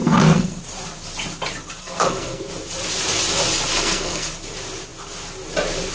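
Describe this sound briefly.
Shampoo being worked by hand into long wet hair.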